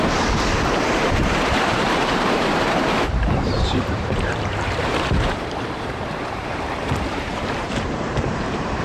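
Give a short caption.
Whitewater rushing and splashing around a kayak's bow, with wind buffeting the microphone.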